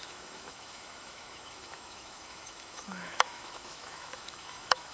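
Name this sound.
outdoor ambience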